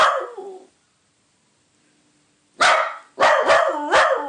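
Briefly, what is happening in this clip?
Dachshund giving barking howls: three bursts of three or four sharp barks, each burst trailing off in a drawn-out, falling note.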